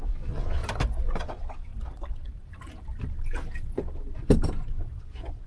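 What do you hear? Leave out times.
Water lapping against the hull of a small open boat under a steady low rumble.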